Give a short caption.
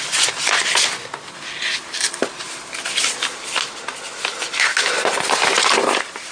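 Paper rustling and crinkling as a model kit's folded instruction sheet is handled, opened out and pressed flat.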